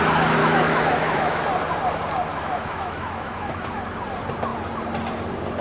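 Police siren on an LAPD Ford Police Interceptor Utility sounding a fast yelp: short falling sweeps, about four a second. It is loudest about half a second in, then grows fainter as the vehicle moves away.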